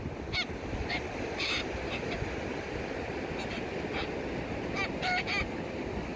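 A flock of white cockatoos giving scattered short calls, about ten in all, the loudest about one and a half seconds in and a cluster near the end, over the steady wash of surf.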